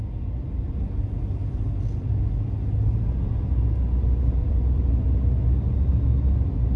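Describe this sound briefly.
Car cabin noise while driving.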